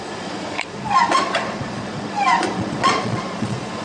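A soaring bird of prey calling: a sharp click about a second in, then a few short, high, cat-like calls, each bending in pitch.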